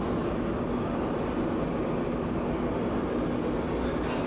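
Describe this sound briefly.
Soviet-type 81-717/714 metro train pulling into the station along the platform. The steady rumble of wheels on rails runs under short, high-pitched wheel squeals that come and go.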